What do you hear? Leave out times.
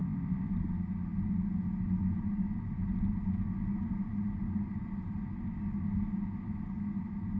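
Car driving, heard from inside the cabin: a steady low drone of engine and tyre noise.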